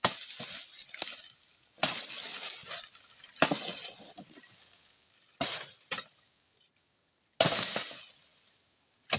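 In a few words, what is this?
chopping blade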